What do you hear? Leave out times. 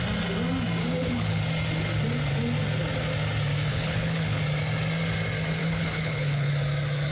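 International Harvester pulling tractor's diesel engine running hard at full load, holding a steady pitch as it pulls down the track.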